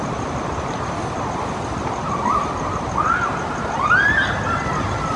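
Steady outdoor background rumble, like distant traffic. About halfway through come three short high calls that rise and fall in pitch, the last one the loudest.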